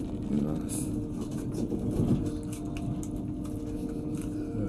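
ICE high-speed train running, heard inside the passenger compartment: a steady low rumble with a constant hum.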